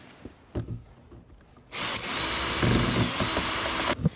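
Makita cordless drill running for about two seconds, driving a screw to fasten a solar charge controller to the boat's console. A few light knocks come just before it, and it cuts off sharply.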